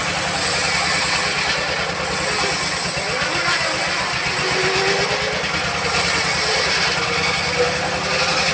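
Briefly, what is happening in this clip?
An old diesel engine chugging at a slow, even idle just after starting.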